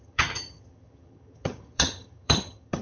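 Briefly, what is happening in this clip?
Flintknapping a Georgetown flint biface: quick runs of rapid scratchy ticks as a stone is rubbed back and forth along the edge to grind the platforms, broken by single sharp cracks as the billet strikes and knocks off flakes.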